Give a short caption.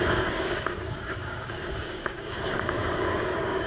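Skis sliding and turning on snow.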